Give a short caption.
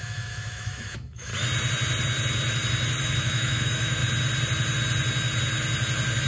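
Electric drill boring a hole through the plastic wall of a hard-shell case, running steadily with a whine.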